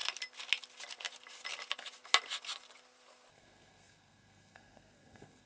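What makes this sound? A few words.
cling film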